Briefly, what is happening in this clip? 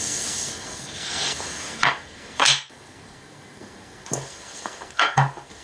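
Wooden slats and panels of a folding table being handled and fitted together.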